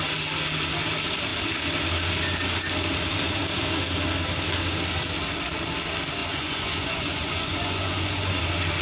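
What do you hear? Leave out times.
Shishito peppers and chikuwa sizzling in a nonstick frying pan as they are stir-fried with a sweet-salty seasoning.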